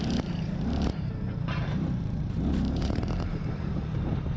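Motorcycle riding through city traffic, heard from a camera on the rider: a steady low rumble of engine and wind on the microphone.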